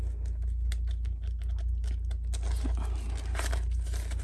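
Paper banknotes rustling and a clear plastic binder envelope crinkling as cash is handled and tucked into the pocket, with many small crisp crackles, over a steady low hum.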